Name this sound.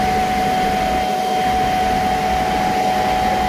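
screw compressor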